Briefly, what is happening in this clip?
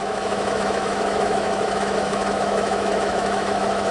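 Metal lathe starting up and running steadily with a smooth hum while the cutting tool turns down a silver metal bar.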